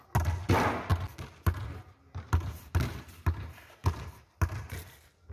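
A basketball bouncing on a hard court, first dropping after a shot, then dribbled: a string of sharp separate bounces about two a second, the loudest about half a second in.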